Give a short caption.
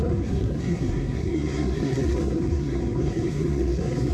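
Commuter train running at speed, heard from inside the passenger car.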